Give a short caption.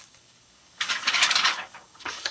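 Sheets of paper rustling and sliding as they are handled.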